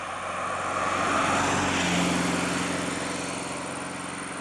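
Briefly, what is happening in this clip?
Classic sports car's engine running under way.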